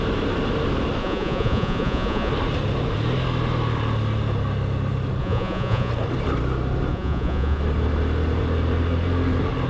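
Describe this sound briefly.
Motorcycle engine running steadily at a low cruising speed, with wind and road noise.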